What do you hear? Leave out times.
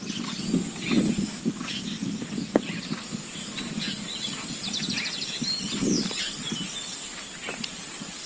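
Rural outdoor ambience: a steady high hiss under low, irregular rustling and rumbling.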